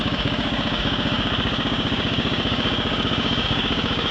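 Allen Roper RT13 garden tractor's engine running at a steady, even pace as the tractor drives through dense weeds.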